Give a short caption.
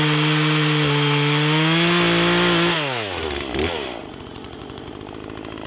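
Poulan Pro PR4218 42cc two-stroke chainsaw cutting through small logs.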